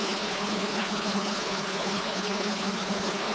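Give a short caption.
A swarm of giant honey bees buzzing in a steady, unbroken drone.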